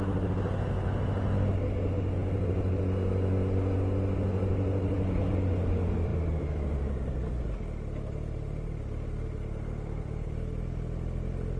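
Yamaha FZ1N motorcycle's inline-four engine running steadily under way. About seven and a half seconds in, the sound changes abruptly to a lower, quieter steady engine hum.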